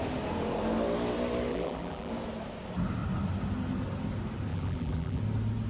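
Street traffic: a motor vehicle's engine passing close by, its pitch rising and then falling, then a steady low engine hum after an abrupt change about three seconds in.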